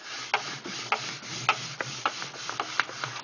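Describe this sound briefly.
Paper rustling and rubbing as a hand turns and smooths the sheets of a large lined paper pad, with scattered light taps and crackles.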